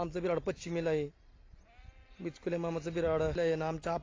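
Sheep in a large flock bleating: several short bleats in the first second, then a long, wavering bleat from about two and a half seconds in.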